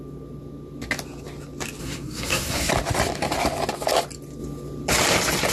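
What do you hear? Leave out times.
Paper fast-food packaging crinkling and being handled close to the microphone.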